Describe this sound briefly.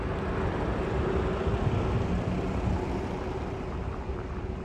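Heavy trucks driving off a car ferry's loading ramp: diesel engines running and tyres on the ramp.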